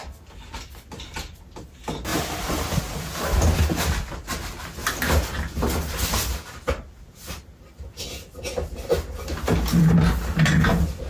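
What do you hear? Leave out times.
Handling and rustling noise: camera gear and fabric being moved and rubbed, broken by irregular dull thumps and a few sharp clicks.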